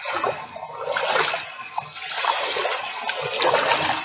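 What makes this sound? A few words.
water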